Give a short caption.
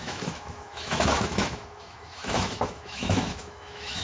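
Axial SCX24 1:24-scale RC crawler's tyres and chassis knocking and scraping on styrofoam ramps as it crawls down them.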